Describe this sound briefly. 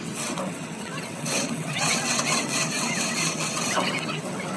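Men's voices calling out over a steady low hum, with scattered clanks and clatter of metal being handled.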